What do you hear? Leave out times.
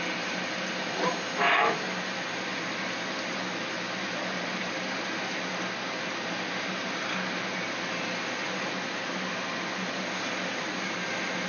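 Hurco BMC 20 CNC machining centre milling metal with an end mill under flood coolant: steady cutting and spindle noise with coolant splashing, and a steady hum.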